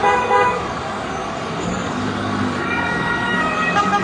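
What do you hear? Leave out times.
Emergency-vehicle warning tones.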